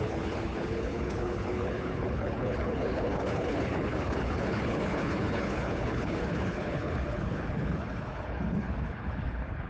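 Seoul Subway Line 4 electric train pulling out of the station and running past the platform, its wheels and running gear making a steady rolling rumble on the rails with a faint motor hum in the first half, easing off slightly in the last few seconds.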